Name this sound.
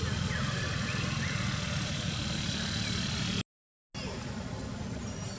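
ambience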